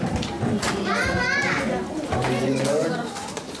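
Children's voices chattering and calling out in a hall, with one high child's voice rising and falling about a second in. A low steady hum begins a little past halfway.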